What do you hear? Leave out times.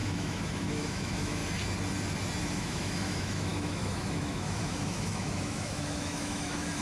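Electric air blower running steadily, forcing draft into the firebox of a wood-fired deep-fryer furnace: a constant rushing noise with a steady low hum.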